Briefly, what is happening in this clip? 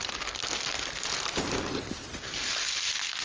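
Curly kale leaves crushed and torn by hand and packed into plastic bags.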